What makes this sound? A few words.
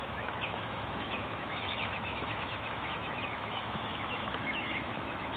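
bird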